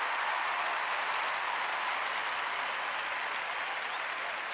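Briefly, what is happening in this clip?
Crowd applauding, a dense even clapping that slowly fades.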